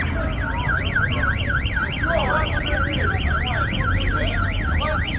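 A car hitting another car with a loud bang, then a car alarm goes off about a second later: a fast warbling siren tone that rises and falls about five times a second.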